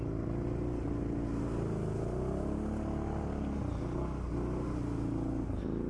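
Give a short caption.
ATV engine running under way, its pitch rising and falling several times as the throttle is opened and eased.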